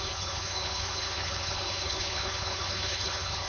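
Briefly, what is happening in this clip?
DJI Mavic Pro quadcopter's four propellers whining steadily in flight, several tones at once.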